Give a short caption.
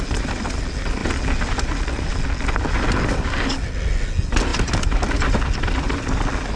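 Mountain bike descending a dirt singletrack at speed, picked up by a rider-mounted camera: a steady rush of wind and tyre rumble on the microphone, with frequent rattles and knocks from the bike over the rough trail.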